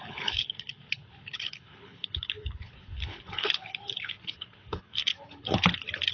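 Loose polystyrene foam beads rustling and crackling as hands dig through them, then a plastic chocolate-bar wrapper crinkling as it is lifted out and turned over in the fingers.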